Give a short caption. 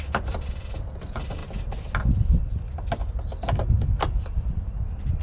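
Scattered small clicks, rattles and rustles of hands handling wires and a small plastic fitting at a hole in a boat's deck, over a low rumble.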